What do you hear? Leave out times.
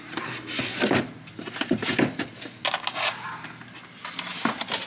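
Irregular plastic clatter, knocks and clicks from a 2018 Toyota Tacoma's engine air filter being seated in its plastic airbox, the lid pressed down and its metal spring clips latched by hand.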